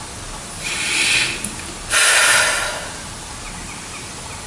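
A woman breathing in softly, then one sharp, loud breath through the nose about two seconds in, fading over half a second. She is close to tears and composing herself.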